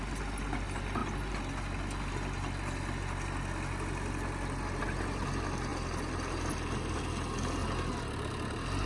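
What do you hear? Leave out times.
Heavy diesel earthmoving machinery running steadily as a bulldozer and dump trucks work soil.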